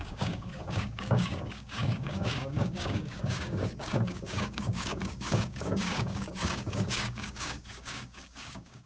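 Rhythmic rasping strokes, about three a second, like something being scraped or sawn back and forth; they cut off abruptly near the end.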